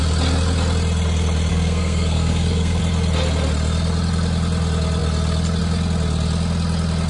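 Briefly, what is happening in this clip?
Diesel engine of a Komatsu D20P bulldozer running steadily with a low, even drone.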